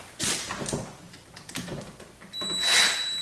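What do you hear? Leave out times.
Clicks and taps of pliers and copper wire being worked on a duplex receptacle's terminal.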